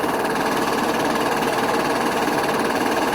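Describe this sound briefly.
A steady, unchanging hum with hiss.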